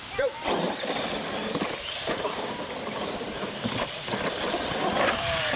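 Two radio-controlled monster trucks launching from a standing start and racing flat out across dirt. Their motors and tyres start suddenly about half a second in, and the noise stays loud and steady.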